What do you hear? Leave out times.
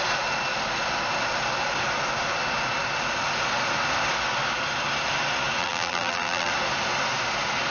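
Jet airliner engines running steadily close by: a constant loud rush with a thin high whine held on one pitch.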